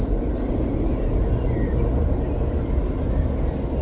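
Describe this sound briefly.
Distant jet engine rumble of a McDonnell Douglas MD-11's three turbofans at takeoff power as it rolls, lifts off and climbs.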